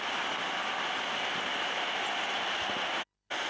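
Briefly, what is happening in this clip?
Steady rushing noise of a waterfall, even and unbroken.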